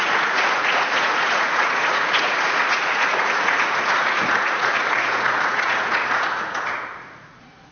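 Audience applauding, a steady round of clapping that dies away about six and a half seconds in.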